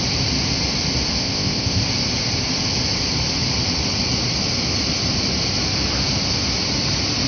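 Steady high-pitched hiss that holds at an even level throughout, without rhythm or breaks.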